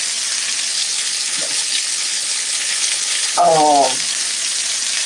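Steak and peppers searing in a hot pan: a steady frying sizzle. A brief sound of a woman's voice cuts in about two-thirds of the way through.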